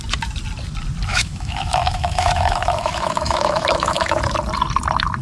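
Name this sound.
pouring liquid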